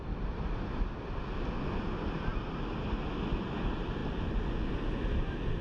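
Ocean surf washing onto the beach, with wind buffeting the microphone: a steady rushing noise with a rumbling low end.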